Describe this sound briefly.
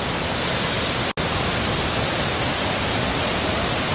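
Kapuzbaşı waterfall pouring.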